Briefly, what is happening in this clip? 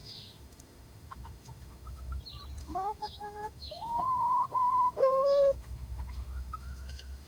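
A flock of chickens clucking quietly as they forage, with small clicks of pecking and scratching in the litter.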